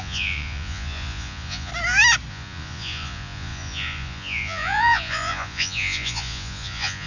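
Young macaque squealing: two short, high, wavering calls, about two seconds in and again about four and a half seconds in, with softer short downward chirps between them.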